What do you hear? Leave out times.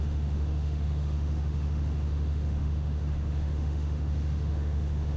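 Interior running noise of a Stadler Citylink tram-train at about 80 km/h: a steady low drone from the drive over wheel and track rumble.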